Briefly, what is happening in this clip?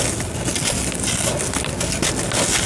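Hands crumbling gritty red dirt into water in a plastic tub, making crisp crunching and crackling with many sharp ticks.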